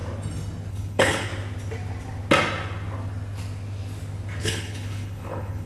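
Sharp knocks and clinks of kitchenware being handled on a hard surface, four of them a second or more apart, as the baked fish's dish is picked up and moved. A steady low hum runs underneath.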